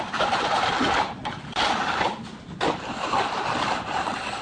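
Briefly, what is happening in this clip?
Hollow metal straightedge being drawn back and forth over a freshly poured wet concrete countertop, scraping along the edge forms and sliding through the wet concrete in uneven, repeated strokes.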